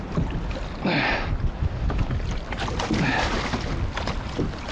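Two short splashes of water about two seconds apart, over a steady rumble of wind on the microphone.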